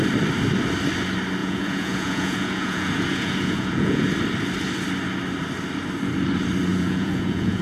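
Kubota DC70 combine harvester running steadily while it cuts and threshes rice: a constant engine drone over a broad mechanical noise.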